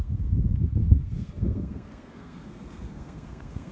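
Wind buffeting the microphone: a low, gusty rumble for about two seconds that then eases off to a faint hiss.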